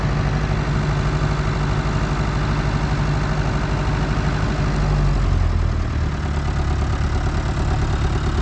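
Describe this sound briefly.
Diesel engine of heavy farm machinery running steadily, its note shifting to a different speed a few times.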